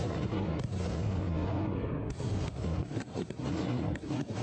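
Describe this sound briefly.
Aerial fireworks finale: shells bursting in rapid succession, a dense barrage of booms and bangs with no pause.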